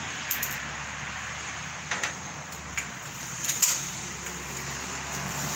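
A handful of short, sharp metal clinks from hand tools working at the spark plugs of a turbocharged Honda Civic engine, over a steady hiss.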